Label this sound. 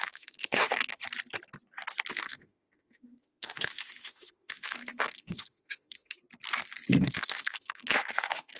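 foil wrapper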